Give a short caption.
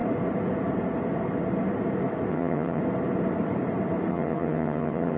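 Cabin noise of a jet airliner in cruise: the turbofan engines and the airflow over the fuselage make a steady, even rush with a few constant hum tones on top.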